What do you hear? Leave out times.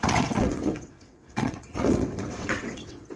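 Rose apples being washed and handled at a steel kitchen sink: water with irregular knocks and clatter, cut off abruptly several times.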